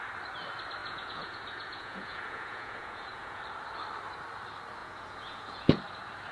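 Steady faint background hiss with a short run of faint high chirps about half a second in, and one sharp knock about five and a half seconds in.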